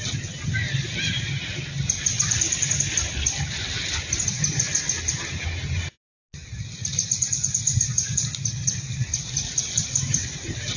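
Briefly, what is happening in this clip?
Outdoor nature ambience: short runs of rapid, high-pitched clicking trills, with a few bird chirps over a low steady hum.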